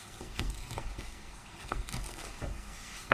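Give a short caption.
Large straight-bladed knife cutting through a crisp-based cheesy garlic pizza and knocking on the wooden board beneath: a scattered series of short crunches and knocks.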